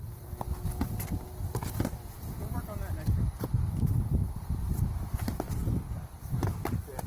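Foam-padded sparring swords smacking against shields and bodies: an irregular run of sharp hits, over a low rumble.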